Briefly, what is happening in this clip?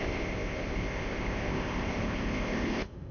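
Taxi driving, heard from inside the cabin.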